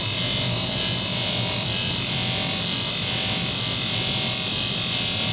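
Polishing motor spinning a cloth buffing wheel with a small part held against it, giving a steady high hiss over a faint low motor hum.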